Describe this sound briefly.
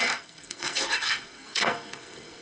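Knife cutting through raw chicken wing joints against a wooden cutting board: a series of sharp knocks and short runs of tapping.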